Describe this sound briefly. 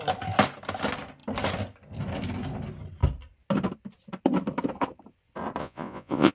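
Plastic blender cups, lids and small kitchen appliances clattering and knocking as they are packed into a kitchen drawer, with irregular knocks and stretches of rustling and sliding between them.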